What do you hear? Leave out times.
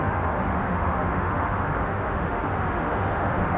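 Steady roar of urban vehicle ambience, an even wash of noise.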